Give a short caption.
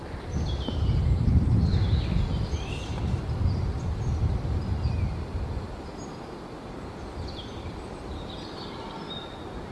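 Woodland birdsong: several small songbirds chirping and trilling at intervals over a faint steady background hiss.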